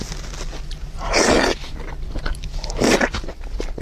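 Close-miked slurping and chewing of wide flat noodles in a spicy broth: two long slurps, about one and a half seconds in and again about three seconds in, with wet mouth clicks and chewing between.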